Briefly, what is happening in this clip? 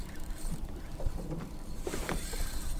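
Water lapping and slapping against the hull of a small drifting boat, in scattered light knocks over a steady low rumble.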